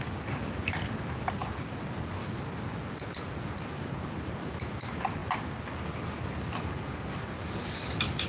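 Scattered sharp clicks at a computer, about ten in small clusters, over faint steady room noise.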